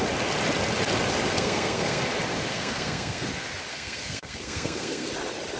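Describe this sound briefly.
Sea waves breaking and washing onto the shore.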